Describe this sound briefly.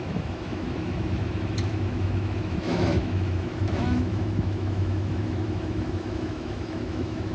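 2004 Chevrolet Avalanche's V8 engine running at a low steady note as the truck pulls a pickup on a tow strap.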